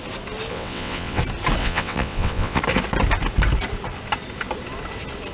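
Scattered light knocks and taps, something shifting among loose materials, with the loudest thump about three and a half seconds in.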